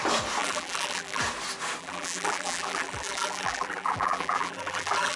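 Cardboard box and its packing scraping and rustling as the mini fridge is grabbed and tugged at inside it: a string of irregular scrapes and knocks.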